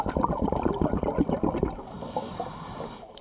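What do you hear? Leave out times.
A scuba diver's regulator exhaust bubbles heard underwater close to the camera.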